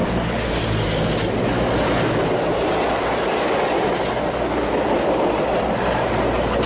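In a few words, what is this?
steam train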